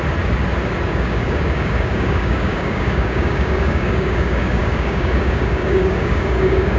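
MARC commuter train running at speed, heard from inside the passenger car: a steady rumble with a faint steady hum over it.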